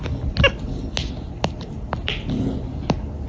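Silicone pop-it fidget toy being pressed bubble by bubble, giving about six sharp, irregular pops, the loudest a little past two seconds in.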